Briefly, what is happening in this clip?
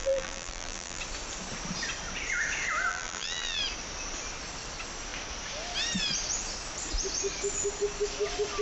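Wild birds chirping.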